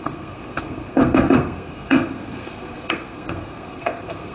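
A wooden spoon knocking against the rim of a cooking pot: three quick knocks about a second in, then a single knock and a fainter last one.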